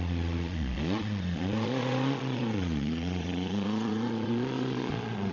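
Classic sports car's engine revving up and down several times as the car pulls away, then holding a steady note before the revs drop and the sound fades as it drives off.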